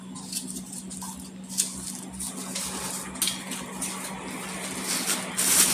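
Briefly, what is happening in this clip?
Small kitchen knife cutting and peeling fruit by hand: scattered soft clicks, scrapes and taps of the blade against the fruit.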